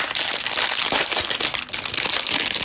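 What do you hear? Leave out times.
Raw onion wedges crackling and crinkling.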